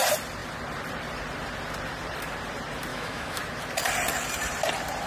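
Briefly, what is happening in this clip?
Battery-powered handheld strapping tool working on plastic strap. It first tensions the strap with a short motor whine that climbs in pitch.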